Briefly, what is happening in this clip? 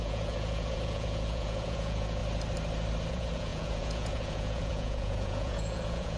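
Diesel engine of a JCB 3DX backhoe loader idling steadily, with no revving.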